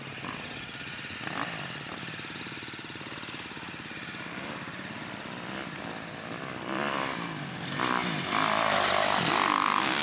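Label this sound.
dirt bike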